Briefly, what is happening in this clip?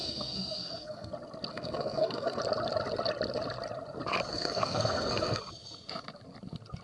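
Underwater breathing through a scuba regulator: several hissing inhalations through the regulator alternate with the bubbling of exhaled air.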